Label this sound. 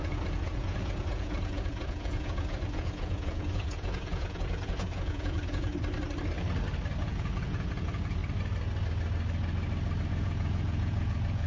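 tractor engine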